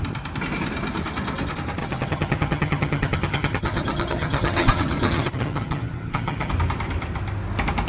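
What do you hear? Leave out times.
A pavement breaker at road works hammering rapidly and continuously, over the steady running of a diesel engine. The hammering stops and picks up again a couple of times.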